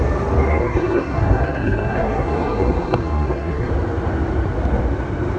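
JR Yamanote Line electric train running along the rails, heard from inside the train: a steady low rumble with short high tones coming and going, and a single click a little over two and a half seconds in.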